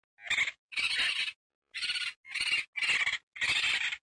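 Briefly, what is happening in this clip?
Raccoon calls.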